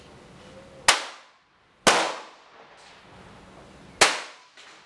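Three gunshots: one about a second in, the next a second later, and a third about two seconds after that. Each is a sharp crack followed by a short fading echo.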